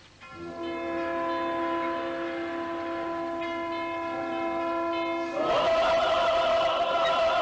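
A choir holding long sustained chords, swelling to a louder, fuller chord about five and a half seconds in.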